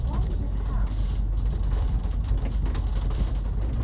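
Cabin noise inside an Alexander Dennis Enviro 500 double-decker bus on the move: a steady low rumble from the drivetrain and road, with frequent small rattles and clicks from the body and fittings.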